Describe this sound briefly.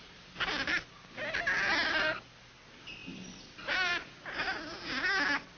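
Infant rhesus monkey calling repeatedly.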